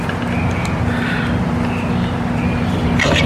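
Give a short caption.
A steady low mechanical hum.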